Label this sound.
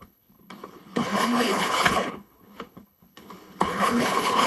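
tobacco filling machine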